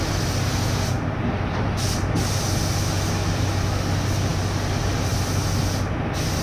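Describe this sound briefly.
Paint spray gun hissing steadily over a continuous motor hum, with a few short breaks where the spray stops.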